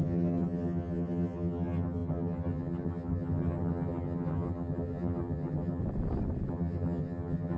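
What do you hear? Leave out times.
Speedboat engine running steadily while the boat is under way, a steady hum over rushing wind on the microphone.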